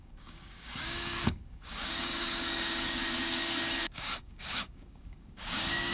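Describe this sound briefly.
Bosch cordless drill-driver driving self-tapping screws.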